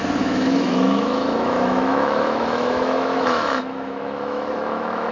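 2014 Dodge Durango R/T's 5.7-litre HEMI V8 at full throttle on a 0-60 mph run. The revs climb steadily, fall at an upshift about three and a half seconds in, then climb again.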